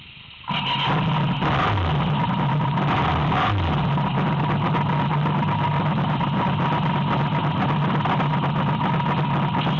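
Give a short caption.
A few knocks.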